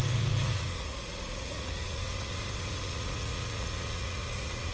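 Mahindra Thar's engine running steadily under load as the 4x4 crawls slowly over a steep dirt mound. It is louder and slightly higher in pitch for the first second, then eases down and holds an even note.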